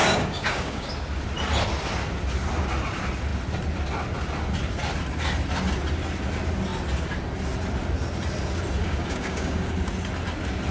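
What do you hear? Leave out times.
Covered hopper freight cars being shoved past by a locomotive, with a steady rolling rumble and wheels clacking.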